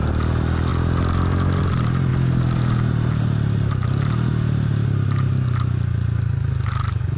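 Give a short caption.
Motorcycle engine running as the bike is ridden, its pitch rising and falling with the throttle, with a few knocks and rattles as it rides over a road full of potholes.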